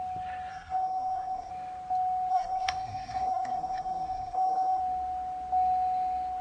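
Warning chime of a 2007–2013 Chevy Avalanche with the ignition switched on: a single steady ding repeating about every 1.2 seconds, each one fading before the next. A few sharp clicks come about three seconds in.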